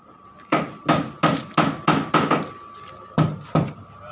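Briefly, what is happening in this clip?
Hammer blows on timber formwork: a few scattered knocks.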